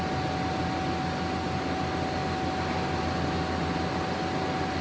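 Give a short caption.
Steady hum of running industrial machinery.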